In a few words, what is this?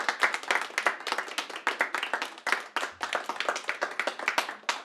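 applause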